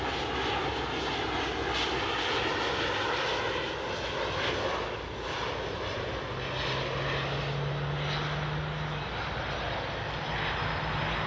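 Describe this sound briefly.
Four Lycoming ALF 502 turbofan engines of a BAe 146-100F freighter on final approach, running steadily with a jet rumble and whine.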